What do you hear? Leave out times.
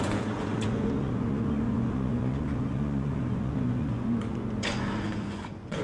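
Skateboard on concrete.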